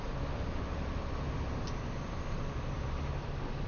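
Semi-trailer truck's diesel engine running steadily under way, a deep even drone with road and wind noise over it.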